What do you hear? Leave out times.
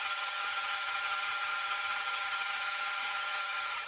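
KitchenAid Professional bowl-lift stand mixer running with its wire whisk, whipping eggs and sugar.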